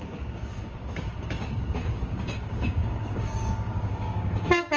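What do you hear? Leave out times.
A Class 43 HST power car's diesel engine runs with a steady low drone, broken by a couple of sharp knocks. After a break, a Transport for Wales train passes at speed with a loud, even rush of wheel and rail noise.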